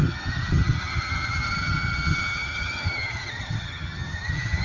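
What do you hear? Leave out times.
Electric RC monster truck driving on asphalt: its motor and drivetrain whine steadily, rising and falling in pitch as the throttle is worked, over uneven tyre rumble and knocks.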